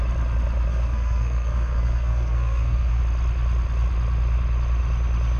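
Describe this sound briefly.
John Deere 4455's 7.6-litre six-cylinder diesel engine running steadily as the tractor pulls a five-furrow reversible plough, growing slightly louder as it comes closer.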